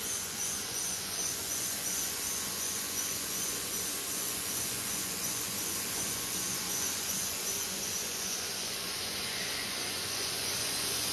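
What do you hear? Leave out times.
3D-printer filament extrusion line running: a steady machine hum under a strong high hiss.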